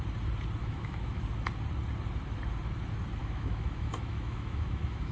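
Steady low outdoor rumble with two faint sharp clicks, one about one and a half seconds in and one about three and a half seconds in, as the car's driver door is unlatched and opened.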